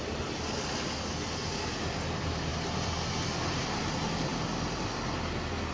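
Outdoor city ambience dominated by a steady low rumble of traffic or a nearby vehicle engine, swelling slightly in the middle and easing near the end.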